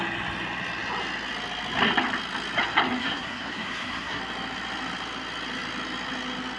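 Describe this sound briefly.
A JCB tracked excavator's diesel engine running steadily while the machine works its boom and bucket, its track chain thrown off. Irregular metallic clanks and knocks come through over the engine, several in quick clusters.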